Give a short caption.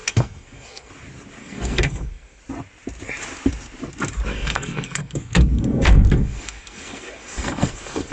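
Irregular knocks, clicks and clatter of someone moving about and handling things inside a small van.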